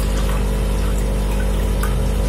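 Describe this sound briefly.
A few faint drips of water into a pan.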